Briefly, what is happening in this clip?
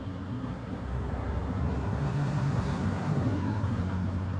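Road traffic beside a city street: one car passes.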